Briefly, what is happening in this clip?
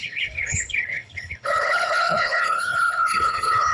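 Songbirds chirping and twittering in a busy dawn-or-dusk chorus.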